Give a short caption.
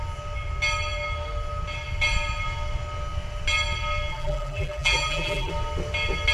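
Two-foot narrow-gauge steam locomotive approaching and passing with its train.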